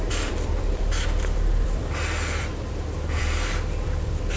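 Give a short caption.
Felt-tip marker pen drawing on paper: about five short strokes, each a brief scratchy rasp, over a faint steady low hum.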